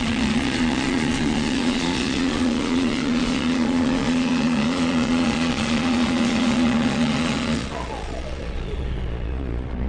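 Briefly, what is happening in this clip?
Pro Stock turbo-diesel pulling tractor engines at close range: one tractor runs flat out at a steady high pitch.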